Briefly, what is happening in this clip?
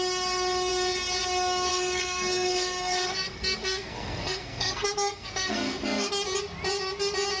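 Trucks in a passing convoy sounding their horns.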